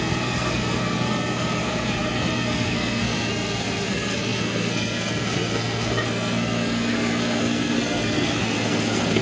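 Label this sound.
bulldozer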